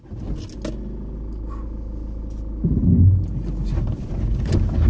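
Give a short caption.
A car rolling down a steep loose-gravel track, heard from inside the cabin.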